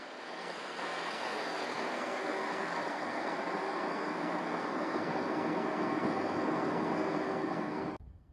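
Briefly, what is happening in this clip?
Diesel multiple units passing a station platform.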